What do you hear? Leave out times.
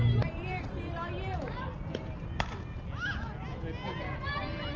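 Spectators and players yelling and cheering during a softball play.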